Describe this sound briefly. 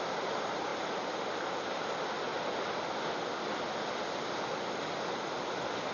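Ocean surf: waves breaking and washing in a continuous rush of water.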